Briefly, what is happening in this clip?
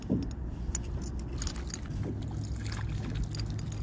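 Steady low rumble of wind and water around a fishing kayak, with scattered small clicks and knocks from a spinning rod and reel being handled.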